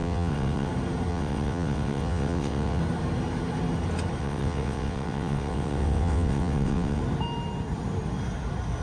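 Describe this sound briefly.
Steady running noise of an ATR 72's turboprop engines and propellers, a loud even roar with a low held hum.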